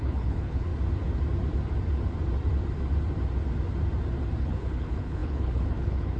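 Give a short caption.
Interior noise of a Class 166 Turbo diesel multiple unit running at speed: a steady low rumble, as heard inside the passenger saloon.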